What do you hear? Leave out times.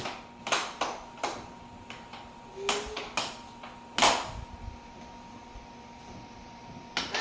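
Air hockey game: a plastic puck and mallets clacking in a string of sharp, irregular knocks as the puck is struck and rebounds off the table's rails, over a steady hum.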